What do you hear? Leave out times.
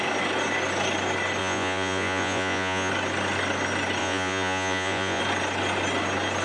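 Truck-mounted borewell drilling rig drilling with compressed air: a loud, steady din of the rig's engine and air compressor, the drill rattling in the rock, and air blowing the cuttings out of the bore.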